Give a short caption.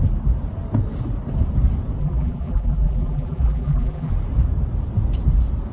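Steady low rumble of a car driving along, heard from inside the cabin, with a few faint clicks.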